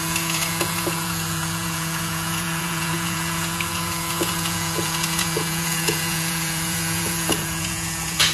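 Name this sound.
motor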